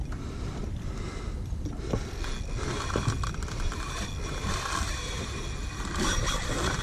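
Fishing reel working against a hooked amberjack: the reel is cranked while the fish pulls line back off the drag, with thin whining tones and light mechanical clicks. This is over a steady wash of wind and water noise.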